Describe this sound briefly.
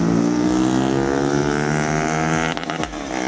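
A motor vehicle's engine running close by, a loud steady hum that sags slightly in pitch.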